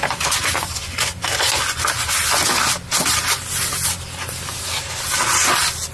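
Paper pages of a handmade junk journal rustling softly as they are turned by hand, with a few short crinkles and taps of paper.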